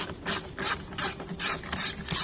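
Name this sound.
ratchet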